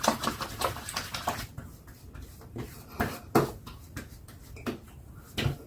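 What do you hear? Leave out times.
Wet palms rubbing quickly together with aftershave splash, a rapid run of squelching smacks.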